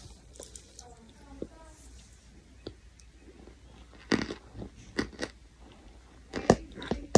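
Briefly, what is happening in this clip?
A hard, dry block being snapped into chunks and crunched close to the microphone: a string of sharp, crisp cracks scattered throughout, some in quick clusters.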